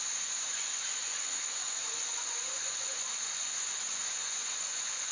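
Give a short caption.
Steady, high-pitched chorus of insects trilling without a break.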